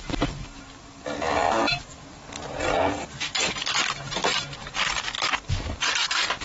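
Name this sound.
gas torch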